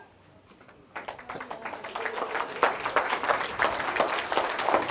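Audience applauding, starting about a second in and building up.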